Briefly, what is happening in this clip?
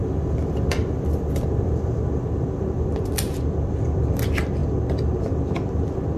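Photocards being slid in and out of plastic binder sleeves: scattered light clicks and crinkles of plastic at an uneven pace, over a faint steady hum.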